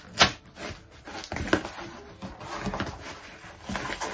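Parcel packaging being rustled and pulled at by hand while someone struggles to get it open, with one sharp crack about half a second in and smaller crinkles and clicks after.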